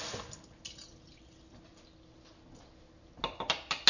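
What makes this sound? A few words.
faucet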